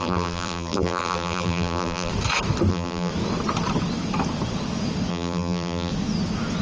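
Footsteps on gravel and the car's driver door being opened, with a few sharp clicks and knocks, the loudest about a second in. After about three seconds only a faint steady low hum remains.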